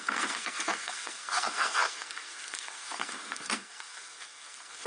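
Rustling and small clicks of something being handled, dense for about two seconds and then dying away, with two sharp single clicks later on.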